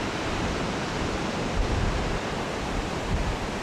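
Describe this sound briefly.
Steady rush of surf and wind on a beach, with uneven low gusts buffeting the microphone.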